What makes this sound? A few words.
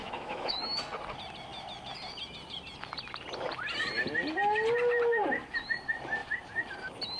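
cow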